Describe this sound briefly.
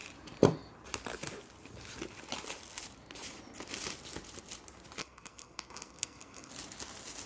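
Clear plastic shrink wrap being picked at, torn and peeled off a cardboard Blu-ray slipcover box. It crinkles.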